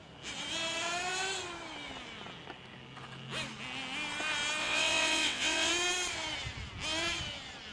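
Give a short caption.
Radio-controlled model motorcycles racing, their small engines buzzing in a high pitch that rises and falls again and again as they accelerate, brake and pass by. At times more than one bike is heard at once.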